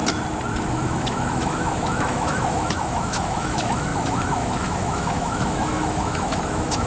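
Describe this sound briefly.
A siren sweeping quickly up and down in a repeating yelp over a steady high buzz and low street hum.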